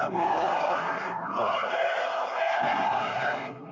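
A group of men shouting and chanting together in celebration, many voices at once, dying away near the end.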